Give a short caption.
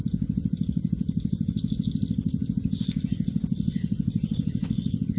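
A small engine running steadily nearby, with an even, fast low pulse.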